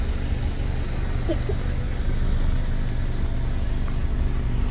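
Steady low rumble and hiss of outdoor background noise, with a faint short chirp about a second in.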